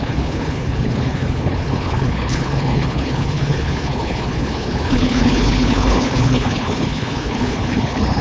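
MAN TGS 26.320 garbage truck's six-cylinder diesel engine running steadily as the truck drives past. A heavier low rumble swells in about five seconds in.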